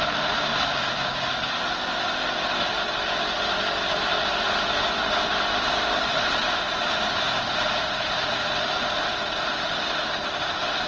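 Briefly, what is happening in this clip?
Motorcycle engine running under way, heard over a steady rush of wind and road noise, its pitch drifting up and down with the throttle.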